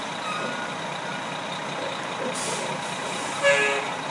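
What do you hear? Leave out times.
A fire engine's engine running steadily with a low hum, with a few short hisses now and then.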